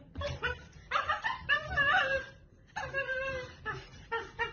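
Puppy whining and yipping in short bursts, two longer whining cries in the middle, with scattered short knocks.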